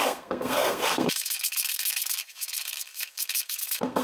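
Plastering trowel scraping and smearing decorative plaster across a thin wooden sample panel in repeated short strokes.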